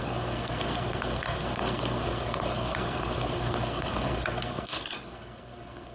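Browned ground beef, sausage and onions sizzling in a pan while a spoon stirs them, with scattered clicks and scrapes of the utensil against the pan. A louder scrape comes about five seconds in, and then the sizzling drops away to a faint background.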